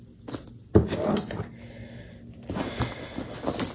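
Handling noise from a Michael Kors tote bag as an iPad is slid into its front pocket: faint rustling and light knocks, with a sharp click about one and a half seconds in and a run of small rustles near the end.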